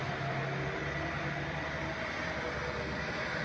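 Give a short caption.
Diesel engines of a line of trucks, some loaded with sugarcane, running steadily as they pass one after another on a hairpin bend.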